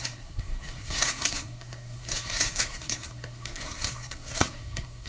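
Plastic blister pack on a cardboard backing card being handled, crackling and clicking in short irregular clusters over a steady low hum.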